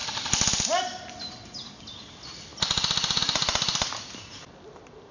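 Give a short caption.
Airsoft electric rifles firing on full auto.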